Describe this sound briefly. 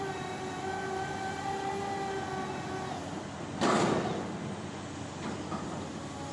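Sany SR235 rotary drilling rig working.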